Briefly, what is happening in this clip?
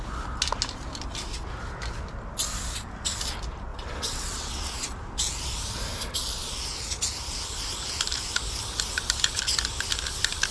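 Aerosol spray paint can hissing in short bursts with brief gaps.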